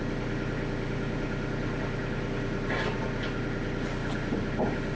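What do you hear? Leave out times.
Kubota U35 mini excavator's diesel engine idling steadily.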